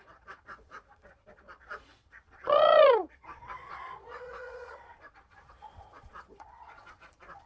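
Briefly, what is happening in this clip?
Domestic fowl clucking and calling in short bursts.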